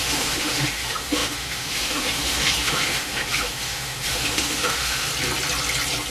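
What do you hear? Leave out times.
Bathroom sink tap running cold water steadily into the basin, with light splashing as the face is rinsed after a shave.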